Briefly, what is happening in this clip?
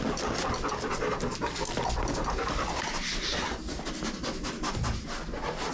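Giant Schnauzer panting steadily, with scattered light ticks.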